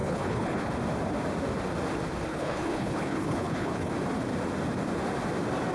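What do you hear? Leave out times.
Fast white water rushing and splashing down a wild-water river ride channel, heard close to the surface, steady and loud throughout, with a brief thump late on.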